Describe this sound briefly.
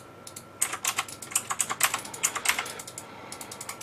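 Computer keyboard typing in several short bursts of quick keystrokes with pauses between them, as short commands are typed in.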